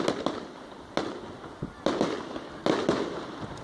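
Aerial fireworks bursting: about eight sharp bangs at irregular intervals, several coming in quick pairs.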